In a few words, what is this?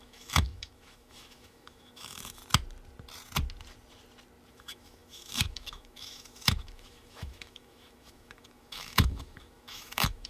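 carving knife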